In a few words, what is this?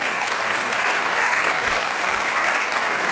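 applause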